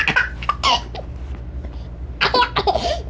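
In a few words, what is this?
baby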